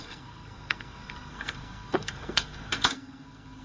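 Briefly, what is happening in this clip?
Steady hum and a thin whine from a running JVC HR3330 top-loading VHS recorder.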